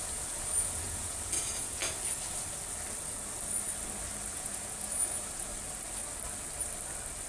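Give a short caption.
Fafda (gram-flour strips) frying in oil in a pan, a faint, steady sizzle with small crackles.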